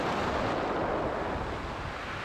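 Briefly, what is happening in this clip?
Sea waves breaking and washing up and back over a pebble shingle beach.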